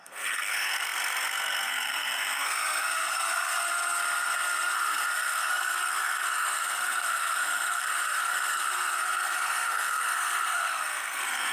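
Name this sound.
electric drill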